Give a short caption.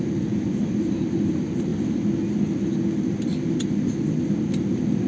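Airliner cabin noise heard from inside the cabin as the plane moves on the ground: a steady low rumble of the jet engines and cabin air.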